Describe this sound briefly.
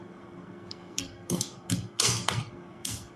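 Irregular metallic clicks and taps of a screwdriver and parts against a car AC compressor while its clutch coil is being fitted.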